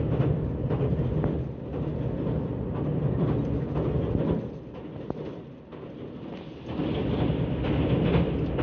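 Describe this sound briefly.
Electric limited express train (JR Shikoku 8000/8600-series EMU) running, heard from inside the car by the doors: a steady low rumble of motors and running gear.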